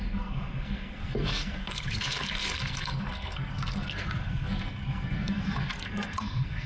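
Thick electric blue automotive paint poured from a metal gallon can into a plastic mixing bucket: a splashing, trickling flow that swells about a second in and carries on, with small clicks and one sharp tick near the end.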